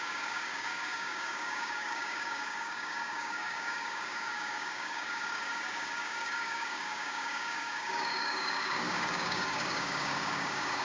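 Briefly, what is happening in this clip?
CNC vertical milling machine with a Fanuc AC spindle, running steadily with an end mill cutting into a metal workpiece.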